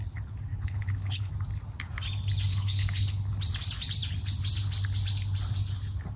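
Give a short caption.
Cat chewing wet food and kibble from a plate, with soft clicks of chewing throughout.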